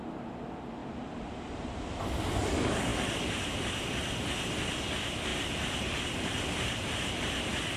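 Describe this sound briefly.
Steady hum and rushing noise of a stopped N700 series shinkansen's onboard equipment.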